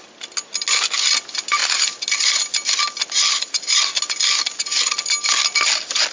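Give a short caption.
A small metal hand tool scraping and chipping at packed snow against a buried wooden board in rapid, repeated strokes, with short pauses between bursts.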